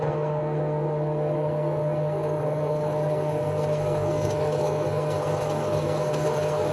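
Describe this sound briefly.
FABTEC B16 benchtop drill press running with a steady, quiet motor hum while a 7 mm bit drills through a metal pipe with a 5 mm wall.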